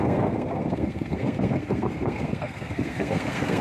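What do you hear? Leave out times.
Wind buffeting the microphone over sea waves washing against a rock breakwater.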